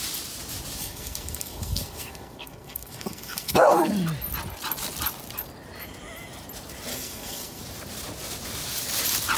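A dog at play gives one loud whining yelp about three and a half seconds in. The cry falls steeply in pitch from high to low over about half a second.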